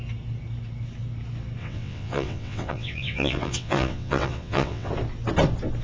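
Young raccoon giving short high chirps and chitters while play-wrestling with a small dog, with a run of sharp knocks in the second half as the pair tumble on a wooden porch swing.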